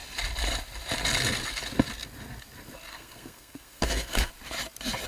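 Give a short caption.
Hammerhead sled sliding over groomed corduroy snow: a steady scraping hiss that fades as the sled slows.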